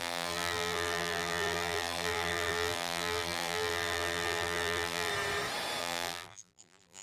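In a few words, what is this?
band saw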